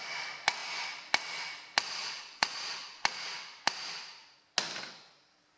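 Eight hammer blows on a steel flying-saucer puller clamped to a tractor steering wheel, about one and a half a second, each strike ringing briefly. The last comes a little late. The blows shock a very tight steering wheel that the puller alone won't free from its column shaft.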